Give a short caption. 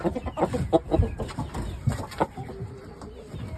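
Chickens clucking.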